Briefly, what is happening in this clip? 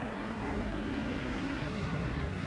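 A 1957 BMW 507's V8 engine running as the car drives along a country road: a steady engine note that creeps slowly up in pitch.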